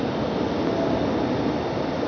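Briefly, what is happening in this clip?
São Paulo Metro train pulling into an underground station.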